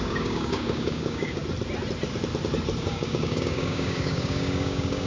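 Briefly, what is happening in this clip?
Motorcycle engines running close by, as motor scooters idle and ride past on the road; the pitch of the nearest engine slowly rises and falls.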